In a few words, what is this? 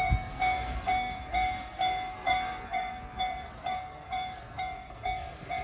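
railroad crossing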